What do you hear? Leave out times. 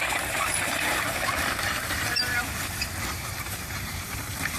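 Horse-drawn walking plow cutting through grassy sod, with roots tearing and crackling as the share turns the furrow.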